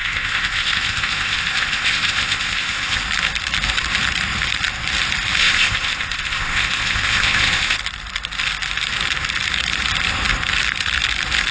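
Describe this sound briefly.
Skis sliding and hissing over fresh snow, with wind buffeting a helmet-mounted microphone.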